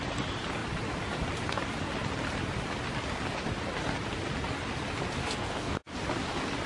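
Steady rain falling on dense forest foliage, an even hiss with a few faint drop ticks; the sound cuts out for an instant twice.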